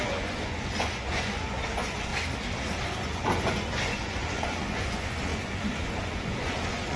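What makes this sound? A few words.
train coaches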